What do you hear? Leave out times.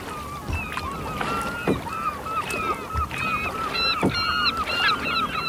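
Birds calling.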